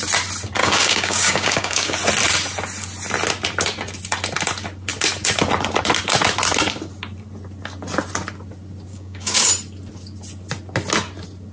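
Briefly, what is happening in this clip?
Kitchen counter handling sounds: scattered clicks and knocks of plastic berry clamshells, a spoon and a glass mug as fruit and oats go into a yogurt bowl.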